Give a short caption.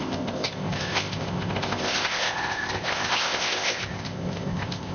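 Volvo 242 rally car driven hard on a gravel stage, heard from inside the cabin: the engine note jumps up and down between two pitches several times, over a constant crunch and rattle of loose gravel under the car.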